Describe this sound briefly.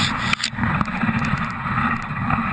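Dog sled moving over snow: a steady rushing, scraping noise from the runners with a low rumble as the sled shakes.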